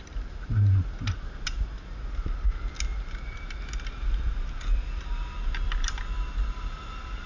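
Scattered sharp clicks, one every second or two, over a steady low rumble.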